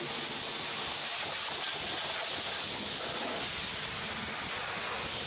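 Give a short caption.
High-pressure washer jet hissing steadily as it blasts water against an old Mercedes-Benz tipper truck's tyres, rear axle and chassis.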